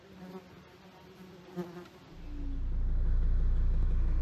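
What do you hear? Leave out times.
Flying insects buzzing around, their drone wavering as they come and go, with sharp knocks and clicks from camp gear being packed.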